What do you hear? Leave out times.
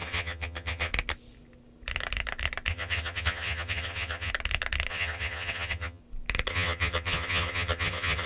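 Fast typing on a Drop ALT high-profile mechanical keyboard fitted with Akko Lavender switches and SA-profile Oblotzky keycaps: a dense run of keystroke clacks.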